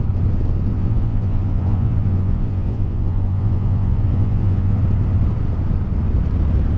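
Harley-Davidson Breakout's V-twin engine running steadily at cruising speed, with wind noise on the microphone.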